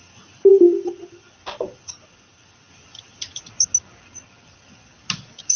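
A short low tone lasting under a second, about half a second in and the loudest sound, followed by scattered short clicks and taps in small clusters.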